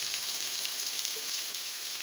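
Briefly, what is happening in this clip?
Steady rain falling on wet ground and puddles.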